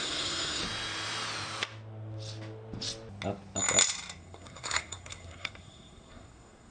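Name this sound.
drill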